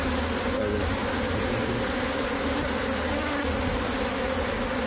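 A mass of honey bees buzzing around their opened nest, a dense, steady hum, with one brief rustle about three and a half seconds in.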